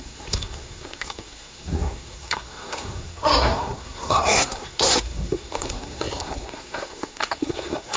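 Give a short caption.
Close-miked biting and chewing of a whole block of canned Spam, with irregular sharp mouth clicks and smacks.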